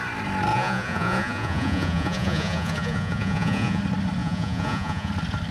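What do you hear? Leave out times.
Classic trials motorcycle engine working at low revs as it climbs a steep wooded section.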